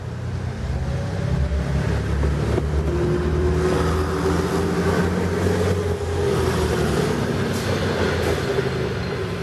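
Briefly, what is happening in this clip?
ALn 663 diesel railcar running past close by, its diesel engines loud.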